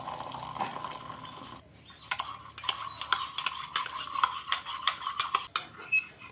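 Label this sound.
spoon stirring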